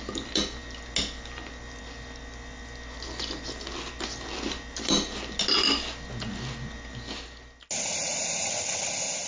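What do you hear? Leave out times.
A metal spoon clinking and scraping against a ceramic bowl while someone eats, with sharp clinks at irregular intervals over a steady low hum.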